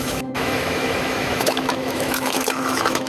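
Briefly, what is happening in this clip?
Car tyre rolling over and crushing plastic bottles and other crunchy objects on asphalt.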